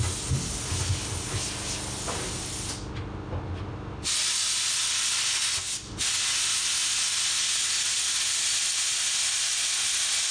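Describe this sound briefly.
Plasma cutter cutting through the steel wall of a 55-gallon drum: a loud, steady hiss that starts abruptly. It stops and restarts sharply several times.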